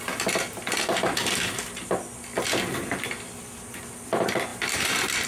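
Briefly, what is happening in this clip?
Small metal parts clinking and rattling as they are handled, in three bursts of quick clicks separated by quiet pauses.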